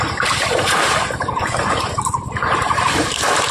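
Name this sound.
water splashing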